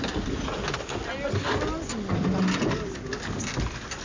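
Indistinct voices of people talking nearby, with a few scattered knocks and rustles.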